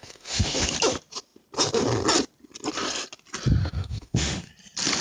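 A fabric saddle bag being handled and turned over in the hands: irregular bursts of rustling and crunching.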